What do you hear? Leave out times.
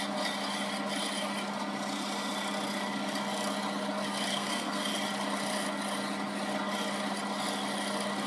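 Wood lathe running with a steady motor hum while a hand-held turning chisel cuts the spinning wooden vase blank, a continuous scraping noise with many short clicks as shavings come off.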